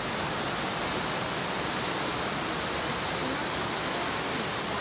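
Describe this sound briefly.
Waterfall cascading down over rocks.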